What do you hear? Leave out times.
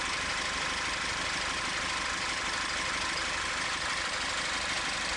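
Cummins ISF 2.8-litre turbocharged inline-four diesel idling steadily, heard up close in the open engine bay.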